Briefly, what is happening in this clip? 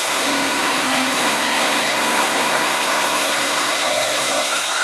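Oregon CS1500 electric chainsaw cutting through a log on an overhead chainsaw mill.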